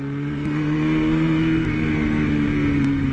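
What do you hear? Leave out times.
Engine of a moving road vehicle running steadily under way, over steady road and wind noise.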